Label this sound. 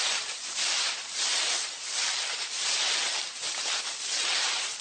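footsteps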